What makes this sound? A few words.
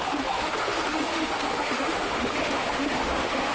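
river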